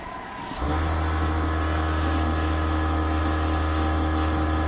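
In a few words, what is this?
air compressor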